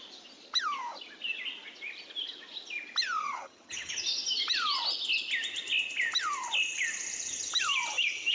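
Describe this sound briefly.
Birds singing: bouts of dense twittering chirps.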